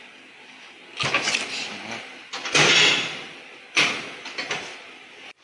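High-frequency plastic welding press working: three sudden mechanical clunks, each trailing off over most of a second. The loudest comes about two and a half seconds in, as the press head and die come down on the plastic sheet.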